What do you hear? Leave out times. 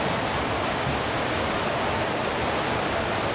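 Fast-flowing floodwater rushing down a street, a steady, even rush of water with no breaks.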